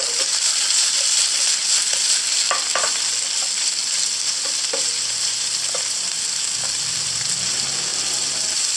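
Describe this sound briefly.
Oil sizzling steadily in a nonstick frying pan as a Thai stir-fry of garlic, shallots, chilies, chicken liver and basil is cooked, with a few light clicks of a plastic spatula against the pan.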